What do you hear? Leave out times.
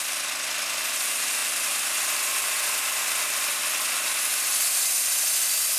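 Resaw bandsaw driven by an 11-horsepower gasoline engine, running under load as the blade cuts through a thick heart-pine plank, with a steady engine note and a high hiss of cutting.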